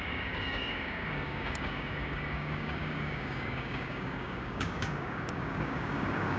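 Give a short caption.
Single-car diesel railcar running away on the track, its engine humming steadily with scattered clicks of the wheels over rail joints.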